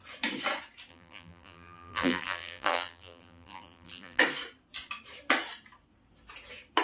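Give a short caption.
Two people eating with spoons: metal spoons clink and scrape on plates, along with chewing and lip-smacking. The sounds come as many short clicks.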